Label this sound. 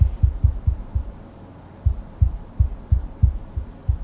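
thump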